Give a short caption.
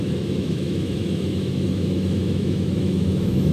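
Kubota DC-105X combine harvester's diesel engine running steadily under load as it harvests rice: a continuous low drone with a steady hum.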